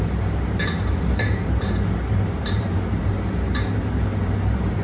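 Hands scooping and pressing a puffed-amaranth and jaggery mixture in a steel pot to shape laddoos, giving five light, sharp clicks against the steel within about four seconds, over a steady low hum.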